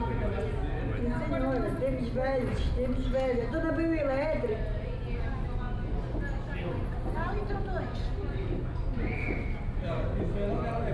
Lisbon, Escolas Gerais - street corner
conversation on the street, tram 28 arriving, departure. binaural, use headphones
Lisbon, Portugal, 3 July, ~12:00